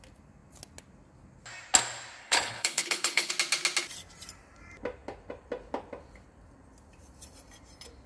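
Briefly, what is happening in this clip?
Metal knocks and clinks of steel parts being handled while a milling machine's ballscrew bearing housing is taken apart.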